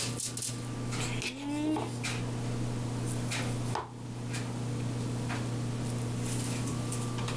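A metal spoon clicking and scraping as a cheese mixture is spread onto toast on a foil-lined baking sheet, with a quick run of light ticks in the first second and a few single clicks later, over a steady low hum.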